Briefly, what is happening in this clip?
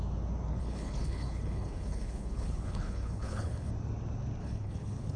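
A spinning reel being wound and cast over a steady low rumble.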